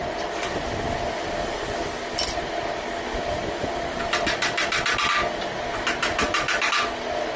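Hammer tapping nails into a clamped wooden door-frame joint: one knock, then two quick runs of light rapid blows, about eight a second, around the middle. A steady hum runs underneath.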